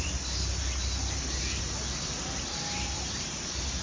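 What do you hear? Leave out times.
Steady high-pitched insect drone over a steady low rumble.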